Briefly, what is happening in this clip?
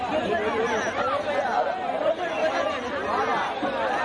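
Many people talking over one another at once: a steady crowd chatter of overlapping voices.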